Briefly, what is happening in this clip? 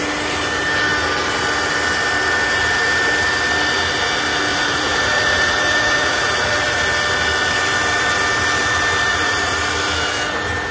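ShopSabre 4896 CNC router's spindle cutting a white plastic sheet: a steady whine over the rush of the vacuum and dust extraction.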